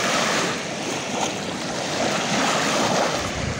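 Sea surf washing on the beach, a steady rushing. Near the end, wind rumbles on the microphone.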